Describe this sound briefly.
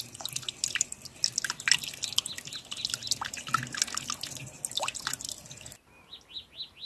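A thin stream of water trickling into a clay pot already full of water, with irregular plinks and splashes.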